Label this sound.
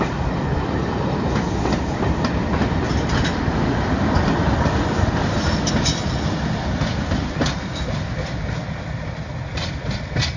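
diesel locomotive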